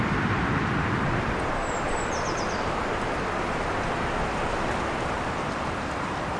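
Strong wind, a steady rush, with a brief run of high bird chirps about one and a half to two and a half seconds in.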